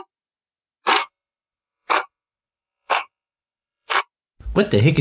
I Recored My New Analog Clock That Was Gifted From My Mom.
Recored On A Shure MV88+
analog-clock, bomb, clock, tic, tick, ticking, ticks, tick-tock, time, tock